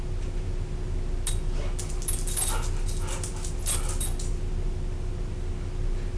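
Small dog moving about, the metal tags on its collar jingling in a cluster of quick clinks that lasts about three seconds, over a steady low room hum.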